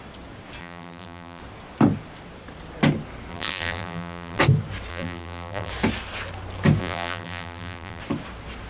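A series of about seven separate knocks, unevenly spaced roughly a second apart.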